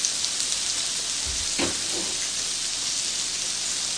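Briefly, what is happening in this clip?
Thin-sliced pork and shrimp rolls sizzling steadily on a tabletop grill plate as their fat runs, with a few short clicks and pops.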